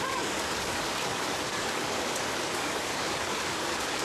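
Heavy, steady downpour of rain falling on trees and standing floodwater.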